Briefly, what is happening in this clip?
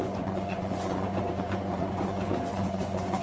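Two front-loading washing machines, a Samsung Eco Bubble and a Whirlpool, running a fast wash: a steady motor hum with laundry tumbling in the drums.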